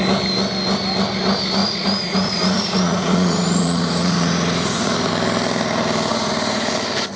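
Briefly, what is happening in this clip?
A tractor-pulling machine's engine at full throttle.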